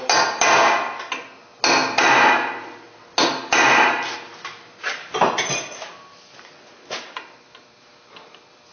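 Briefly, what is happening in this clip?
Hammer striking a steel drift held on a brake rotor's retaining screw, shock-loosening the tight screw so it won't strip.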